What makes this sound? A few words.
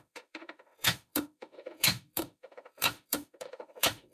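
magnetic balls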